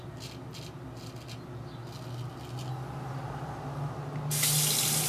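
A few faint short scrapes of a straight razor over lathered stubble. Then, about four and a half seconds in, a tap runs hard into the sink for a second and a half and cuts off sharply.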